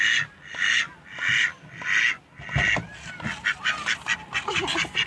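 Mallard drake quacking, raspy calls about one every two-thirds of a second. Around two and a half seconds in they give way to a fast run of short quacks, about five a second.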